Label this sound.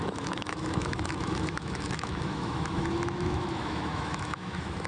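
siren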